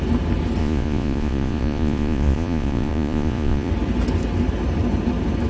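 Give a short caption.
A vehicle running, heard as a steady low rumble with an even hum.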